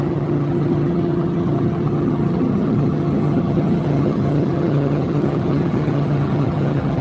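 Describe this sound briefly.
Jeep Cherokee's 2.2-litre Multijet four-cylinder turbodiesel at full throttle, heard from inside the cabin while accelerating hard at motorway speed.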